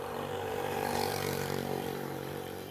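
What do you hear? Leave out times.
A motor vehicle drives past on the road.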